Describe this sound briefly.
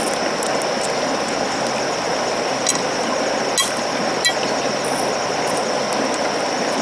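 A shallow river running steadily over a stony bed, a continuous rush of water.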